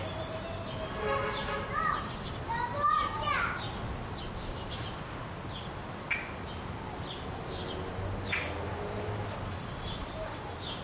Sunny day outside Dia soleado exterior
Sunny day outdoor in spring in a city